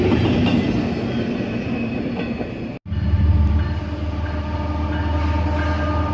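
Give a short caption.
A double-stack container freight train rolling past, wheels running on the rails.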